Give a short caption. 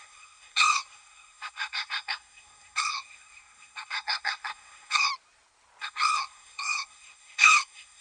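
Greater white-fronted goose calling: a long series of high, yelping calls, singly or in quick pairs and triplets.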